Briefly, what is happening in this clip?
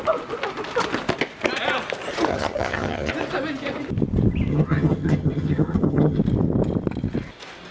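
Several people yelling and shouting as they run, with the patter of running footsteps.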